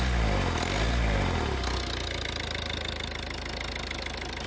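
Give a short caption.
2012 Ford Focus 1.6 TDCi four-cylinder diesel engine (T1DB) running: revved up and down a few times.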